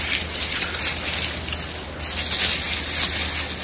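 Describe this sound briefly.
Low steady room hiss and hum, with a few faint clicks and taps of handling.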